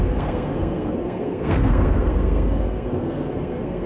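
Two soft low thumps about two seconds apart over faint room noise, the second one longer.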